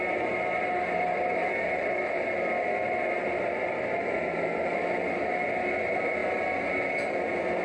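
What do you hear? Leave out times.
Steady whine of small electric motors in antweight combat robots, including a spinning weapon running at speed.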